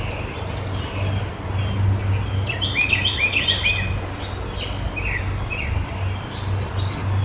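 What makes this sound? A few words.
songbird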